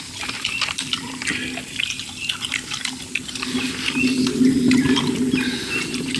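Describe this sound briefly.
Knives working through a monkey carcass: scattered sharp clicks and snaps of blades on meat and bone, irregular and unevenly spaced, over a faint low hum.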